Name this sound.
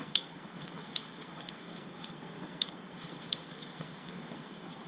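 crochet hook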